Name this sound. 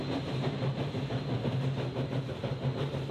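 steam train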